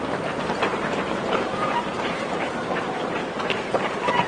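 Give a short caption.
Footsteps of many runners passing on a paved street, a continuous patter of shoe strikes.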